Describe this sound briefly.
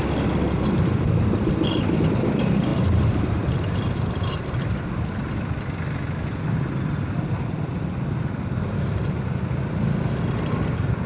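Motor scooter riding in town traffic: a steady engine hum and road noise, with the surrounding traffic.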